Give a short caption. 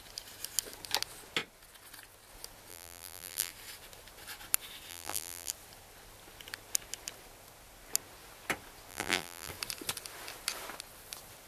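Handling noise from a handheld camera being moved about inside a truck cab.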